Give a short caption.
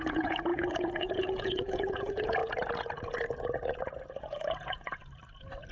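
Muffled rushing and gurgling of water around a camera held underwater from a canoe.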